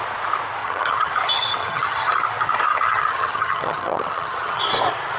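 City street traffic heard from a slowly moving motorcycle: a faint low engine hum under a steady street background, with scattered short chirps and clicks and two brief high beeps, one about one and a half seconds in and one near the end.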